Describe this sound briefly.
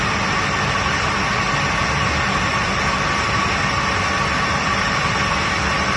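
Electric water pump running steadily with a hum and a faint whine, building pressure in the pipes toward its 3-bar cut-off.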